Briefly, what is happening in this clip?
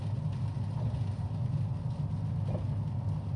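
Steady hum of a kitchen range-hood fan, with a spatula and chopsticks scraping and clinking against a wok as rice noodles are tossed.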